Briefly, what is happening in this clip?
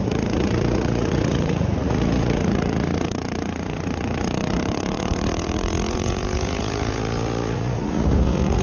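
Single-cylinder clone go-kart engine at racing speed, heard onboard. Its pitch climbs and falls again and again as it revs up and backs off around the dirt oval.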